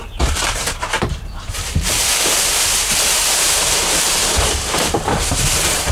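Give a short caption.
Cardboard box flaps and a plastic bag rustling and crinkling as an RV roof fan assembly is lifted out of its box and unwrapped, with occasional dull thumps of the box and fan on a table.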